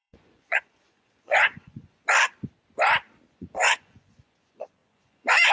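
An animal's short, harsh calls, repeated about every second, the last one longer and loudest.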